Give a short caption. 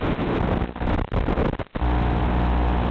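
Electric motor and propeller of an FPV aircraft heard through its onboard camera microphone: a steady, many-toned buzz.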